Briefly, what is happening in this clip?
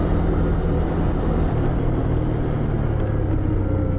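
Lifan KPR 200 motorcycle's single-cylinder engine running under way, with wind rushing past.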